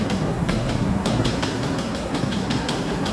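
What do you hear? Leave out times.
Stylus tapping rapidly on an interactive display screen, dotting in stippled dots.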